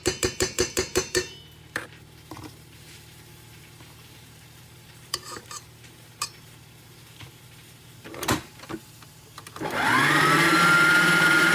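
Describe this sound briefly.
Stand mixer with a balloon whisk.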